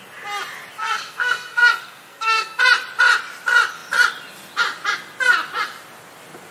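Crow calling: a rapid run of short, harsh caws, about two a second, that stops near the end.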